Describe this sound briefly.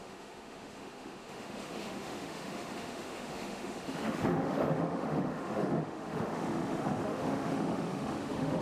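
Steady heavy rain.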